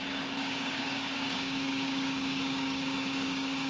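Shake-style personal blender's motor running steadily at one even pitch, blending an oil-and-red-wine-vinegar dressing into an emulsion.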